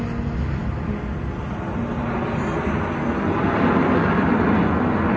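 A passenger cruise boat under way: a steady low engine drone with water rushing along the hull, the rushing growing a little louder in the second half.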